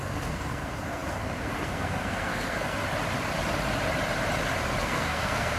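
Heavy rain falling steadily, a continuous hiss with a low rumble underneath.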